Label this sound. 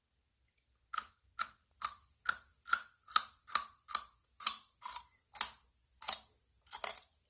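tongue click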